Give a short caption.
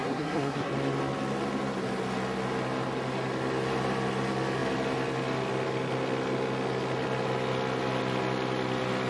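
Paramotor engine and propeller droning steadily in flight, the pitch drifting slightly up and down.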